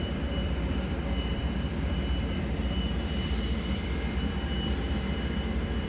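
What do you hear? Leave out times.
Barge engine running steadily underway: a constant low drone with a thin, steady high whine above it.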